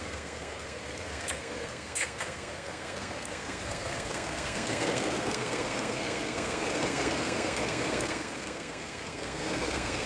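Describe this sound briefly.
Steady rain falling and pattering on the pavement.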